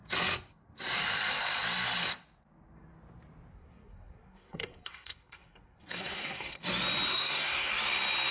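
Cordless power tool running nuts on the brake booster and master cylinder, in bursts: a brief spin, a run of about a second and a half, another brief spin, then a steady run of about two and a half seconds.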